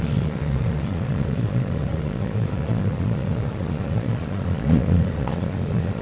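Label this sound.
train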